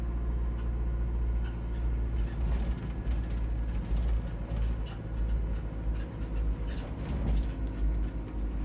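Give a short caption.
Go-Ahead London bus SE64, a single-decker with a leaking turbocharger, running along with a steady engine drone and frequent rattles and clicks.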